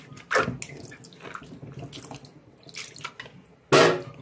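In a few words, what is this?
water splashing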